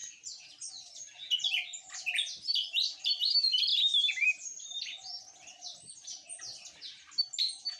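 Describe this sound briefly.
Javan tesia singing loudly and continuously: long bursts of rapid, high-pitched twittering and trilled notes.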